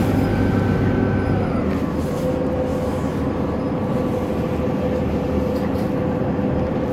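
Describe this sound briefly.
A train running, heard from inside the passenger carriage: a steady rumble with a motor whine.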